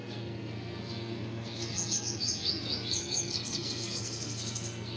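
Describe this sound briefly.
Chicks peeping: short, high, falling peeps scattered throughout.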